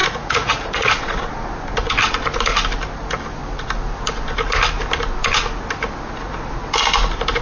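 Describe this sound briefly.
Typing on a freshly assembled Tex Yoda II mechanical keyboard with Cherry MX switches, testing that the build works: irregular runs of keystroke clicks with short pauses between them.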